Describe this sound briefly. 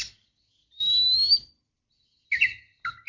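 Oriental magpie-robin (kacer) singing. First come three long phrases of rapid, varied whistled warbling.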